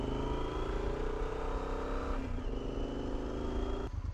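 Yamaha Super Ténéré's parallel-twin engine accelerating under way, its pitch rising steadily. A short break about two and a half seconds in, as it shifts up, is followed by a second rise. The throttle closes near the end.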